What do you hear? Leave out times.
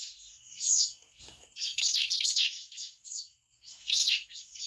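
Bar-winged prinia (ciblek) singing.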